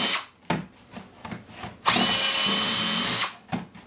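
Milwaukee cordless drill with a 1/4-inch bit boring out notches in the side of a thin plastic basket, running in short steady bursts. One burst ends about half a second in, and another runs for about a second and a half from about two seconds in, with small clicks and knocks between.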